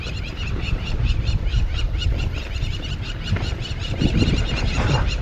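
Birds calling in a fast run of short, sharp notes, about five a second, which die away a little past halfway, over a steady low rumble of wind on the microphone.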